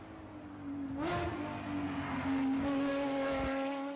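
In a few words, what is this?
rally car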